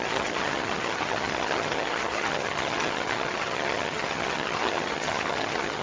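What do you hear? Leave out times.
Steady rain falling, a dense, even patter of raindrops with no break or change in strength.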